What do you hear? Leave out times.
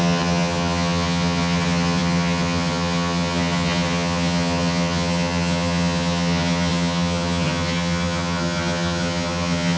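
Doosan DH60-7 midi excavator's diesel engine running steadily while the machine is operated.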